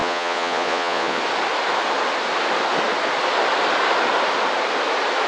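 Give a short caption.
Waves breaking and washing onto a beach: a steady surf hiss that swells gently a few times as individual waves break.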